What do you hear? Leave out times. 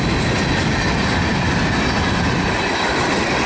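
Freight train cars rolling past at speed, a loud, steady rumble and rattle of steel wheels on the rails.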